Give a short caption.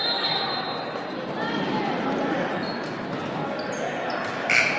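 Dodgeballs smacking against the floor, walls and players at irregular intervals.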